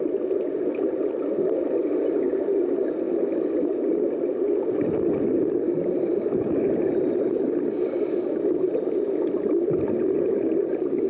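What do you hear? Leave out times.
Underwater sound in a scuba diving pool: a steady, muffled rumble of water.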